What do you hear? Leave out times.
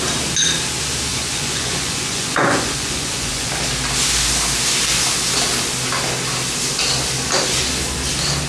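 A metal spoon clinking, scraping and knocking irregularly against a metal sauté pan as gorgonzola cream is stirred into sausage and vegetables, over a steady sizzle of frying.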